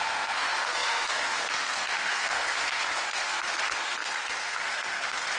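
Large banquet audience applauding after a punchline: a dense, steady patter of clapping that eases off slightly toward the end.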